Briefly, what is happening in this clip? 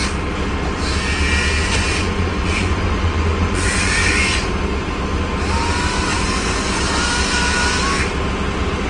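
Tree-service truck machinery running steadily with a low rumble, heard at a distance.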